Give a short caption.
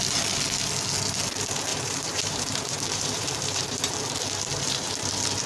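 Beef chapli kababs shallow-frying in oil on a flat black griddle: a steady sizzle with fine crackling spits.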